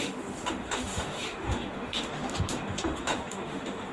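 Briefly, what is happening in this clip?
Wet chewing and lip-smacking of people eating steamed momos by hand.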